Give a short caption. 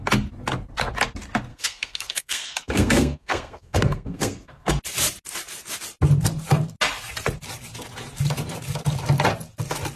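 Tap water running and splashing over plastic parts being rinsed by hand in a sink, with many clicks and knocks as the parts are handled and set down.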